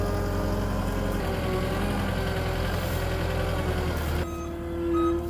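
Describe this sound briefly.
Caterpillar 259D3 compact track loader's diesel engine running as the machine drives off the trailer ramps and over soft ground.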